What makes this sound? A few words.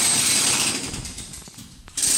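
jackhammer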